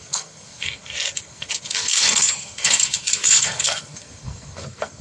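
Metal snake-catching tongs and hook clinking and scraping against a tiled floor, a quick run of sharp clinks bunched mostly between about two and four seconds in.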